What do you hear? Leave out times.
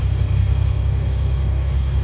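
Fire engine driving, heard inside its cab: a steady low rumble of engine and tyres on a dirt road.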